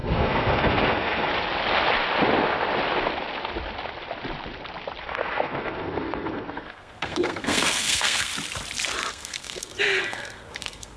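Ice water from a bucket splashing down over two people and onto paving: a long wash of splashing and spattering, then fresh splashes and drips from about seven seconds in.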